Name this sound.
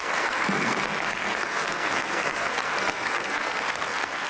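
applause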